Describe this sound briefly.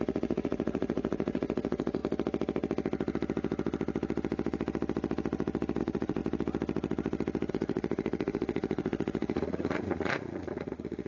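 Yamaha R3's parallel-twin engine running steadily through an M4 slip-on exhaust.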